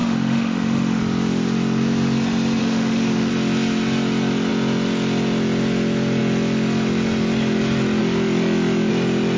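Chevrolet square-body pickup's engine held at high, steady revs under heavy load as it drags a weight-transfer sled across dirt. It runs loud at a constant pitch throughout.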